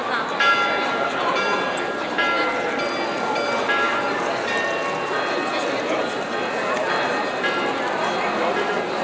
Aarau, Maienzug, Bells, Schweiz - Maienzug Glockenspiel
While the people are chatting, waiting for the Maienzug, the bells of a former tower of the city play some tunes.